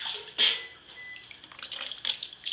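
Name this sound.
water splashing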